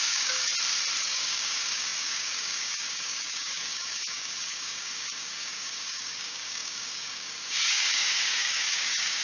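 Marinated chicken breast sizzling on a hot, oiled cast-iron grill pan, a steady sizzle that slowly eases off, with a few faint pops. Late on, a second breast goes onto the pan and the sizzle suddenly gets louder.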